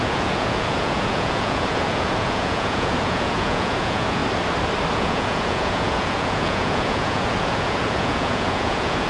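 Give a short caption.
River rapids rushing over sandstone: a loud, steady, unbroken roar of white water.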